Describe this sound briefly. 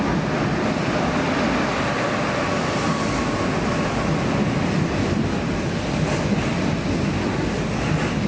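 TGV POS high-speed train running in past a station platform: loud rolling noise with a steady whine.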